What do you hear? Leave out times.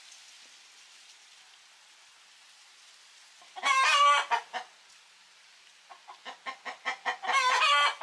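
Domestic hen cackling.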